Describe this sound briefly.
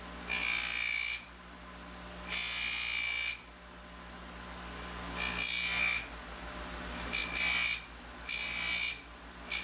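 Bench buffer motor running with a steady low hum while a brass piano pedal is pressed against its rouge-loaded buffing wheel.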